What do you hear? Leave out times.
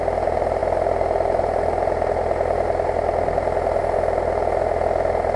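Dual-sport motorcycle engine idling steadily while the bike stands still.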